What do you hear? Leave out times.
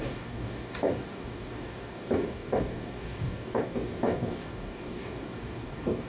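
Dry-erase marker writing on a whiteboard: short, irregular squeaky strokes as words are handwritten, with a couple of brief pauses between words.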